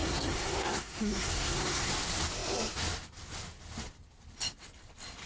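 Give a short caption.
Rustling and rummaging as items are sorted through by hand.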